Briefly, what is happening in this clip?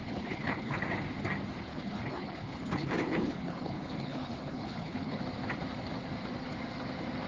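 Diesel engines of a crawler bulldozer, a dump truck and excavators working together, with occasional metallic clanks.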